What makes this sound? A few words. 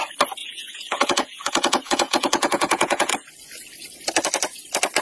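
hammer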